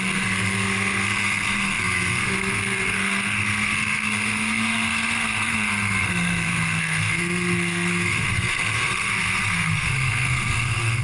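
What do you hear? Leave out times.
Car engine blipped a few times.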